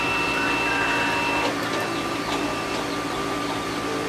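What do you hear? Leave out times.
Canon D520 multifunction printer's scanner running a scan.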